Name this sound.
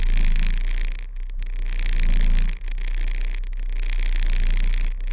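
truck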